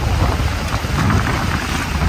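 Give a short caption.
Ocean surf washing in.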